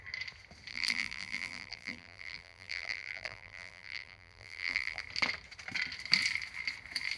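A German Shepherd sniffing and nosing a food-filled red rubber Kong treat toy across brick paving, the toy knocking and scraping irregularly as it is pushed about.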